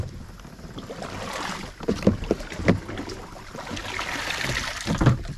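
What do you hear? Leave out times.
Hollow knocks and bumps of a plastic bin being hauled onto a plastic kayak and set on its bow. In a few stretches there is a swishing rustle of reeds and water as the kayak is handled.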